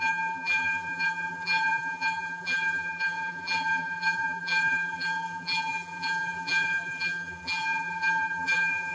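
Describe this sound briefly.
Railway level-crossing warning bell ringing rapidly and continuously: the signal that the crossing barriers are about to come down.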